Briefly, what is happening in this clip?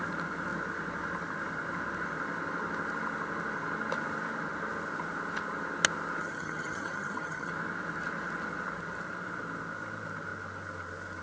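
Toyota Land Cruiser engine running steadily as it drives off-road over sand, heard from outside the body.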